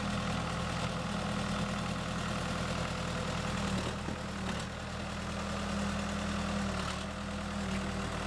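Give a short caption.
Four-cylinder diesel engine of a 1980 Case 580C backhoe running steadily at idle.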